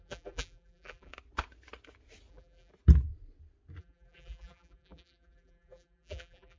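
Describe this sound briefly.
Bosch cordless drill-driver running in short bursts, driving screws while a new lead is fitted to an angle grinder. Sharp snips of wire cutters come first, and several heavy knocks of tools set down on a workbench are the loudest sounds.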